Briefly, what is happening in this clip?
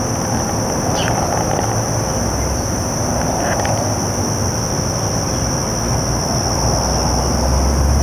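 A chorus of insects, a steady high-pitched drone that runs unbroken.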